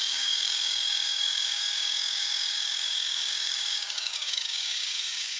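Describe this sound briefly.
Electric drill run at its maximum speed, about 3000 RPM, spinning the shaft of an electric motor used as a homemade AC generator: a steady high whine.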